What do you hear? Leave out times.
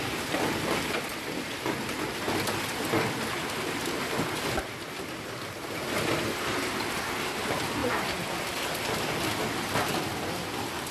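Hailstorm: hailstones and rain falling on a tiled patio and rooftops, a dense, steady patter of countless small hits.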